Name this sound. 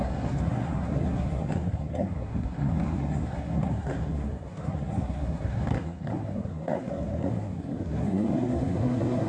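motorcycle engine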